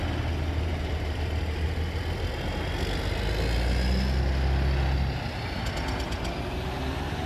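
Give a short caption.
Classic lorry engines running as trucks pull away and drive past.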